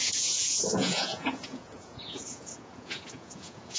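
Adhesive tape pulled off the roll with a hissing rip and wrapped around a bundle of copper magnet wire, then light rustling and ticking as the wires are handled, with a sharp click about four seconds in.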